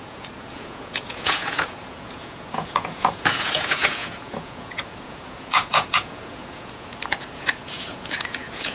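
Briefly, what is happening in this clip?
Light clicks, taps and short scrapes of small craft tools and paint bottles being handled on a tabletop.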